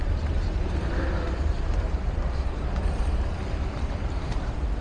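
Airport terminal ambience: a steady low rumble with a faint wash of background noise and a few light scattered clicks.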